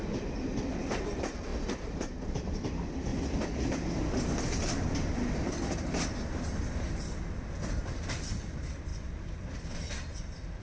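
Diesel-hauled passenger train pulling slowly out, its coaches rolling past with wheels clicking over rail joints under a steady low rumble. The rear diesel locomotive goes by about halfway through, the loudest part, and the sound then eases as the train draws away.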